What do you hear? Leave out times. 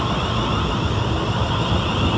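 Two coupled Class 350 Desiro electric multiple units rolling past as they arrive: a steady rumble of wheels on rail.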